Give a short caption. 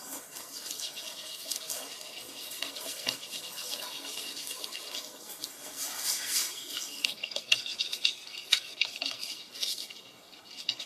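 Wire balloon whisk beating a thin liquid marinade in a mixing bowl: quick, rhythmic wet swishing, with the wires scraping and ticking against the bowl.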